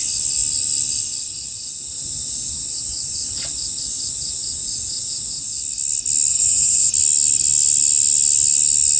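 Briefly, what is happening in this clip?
Chorus of night insects.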